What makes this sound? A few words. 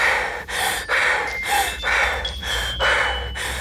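breathing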